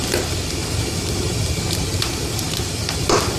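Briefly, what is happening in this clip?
Crackling fire.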